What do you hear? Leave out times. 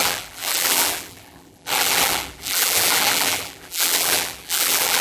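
Rice being winnowed in a round woven bamboo tampah tray.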